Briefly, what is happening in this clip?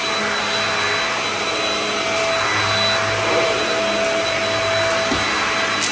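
Shark DuoClean cordless stick vacuum running steadily, its motor whining as the floor head is pushed over carpet.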